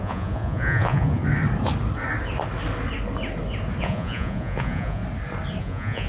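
Crows cawing: a few harsh caws from about half a second in, then fainter, quicker calls. A sharp click a little under two and a half seconds in is the loudest sound. A steady low rumble runs underneath.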